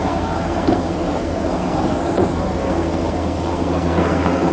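Steady low engine drone with an even, unchanging pitch, and a couple of faint knocks about one and two and a half seconds in.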